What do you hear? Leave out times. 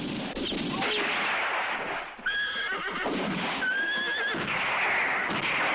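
Horses neighing and whinnying again and again, shrill rising and falling calls.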